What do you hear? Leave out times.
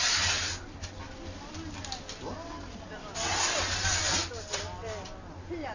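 Indoor market arcade ambience with shoppers' voices in the background, broken by three short hissing bursts.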